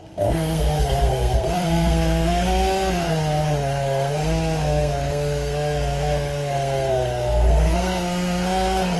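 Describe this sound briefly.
Gas chainsaw cutting through a pine trunk.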